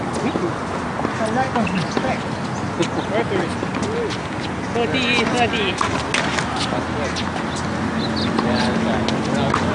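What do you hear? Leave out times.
A few sharp pops of tennis balls struck by rackets and bouncing on a hard court, scattered through.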